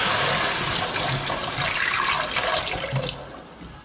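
Cold water poured from a jug into a hot pot of fried minced beef and tomato paste, hissing as it goes in. The sound is loudest at the start and dies away over the last second or so as the pouring ends.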